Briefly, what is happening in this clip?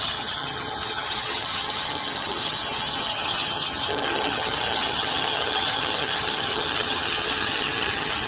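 CNC lathe running a single-point threading pass, a carbide ACME threading insert cutting a 3/4-10 ACME thread in 4140 heat-treated steel, under the steady hiss of a spray-mist coolant nozzle. The noise stays even.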